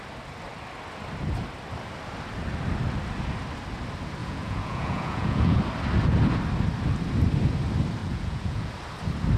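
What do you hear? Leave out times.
Wind buffeting the camera microphone in irregular gusts of low rumble.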